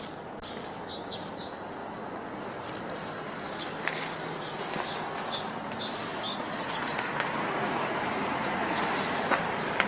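Small birds chirping in short, scattered high calls over a steady background hiss, with a few light clicks.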